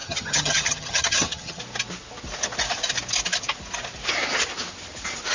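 Irregular clicks, taps and scrapes as a CPU tower cooler's metal heatsink and its mount are handled and worked into place inside a computer case, with cables brushing against it.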